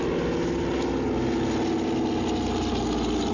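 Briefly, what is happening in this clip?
Engines of a passing airplane, first faint under wind noise.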